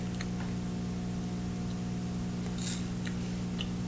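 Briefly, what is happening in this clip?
Steady low electrical hum.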